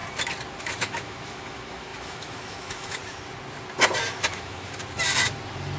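Plastic clicks and rattles from the parts of an opened HP 5200 A3 printer being handled, with a sharper click about three and a half seconds in and a short scraping burst a second later.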